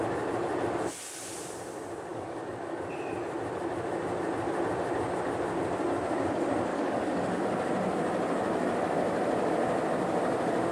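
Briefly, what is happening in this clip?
CC 206 diesel-electric locomotive's GE V8 engine idling steadily, heard close alongside the engine hood.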